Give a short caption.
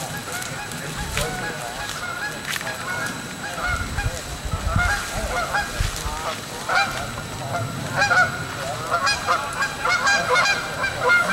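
A pack of 15-inch male beagles baying on a rabbit's scent.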